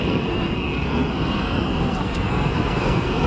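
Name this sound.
jet engine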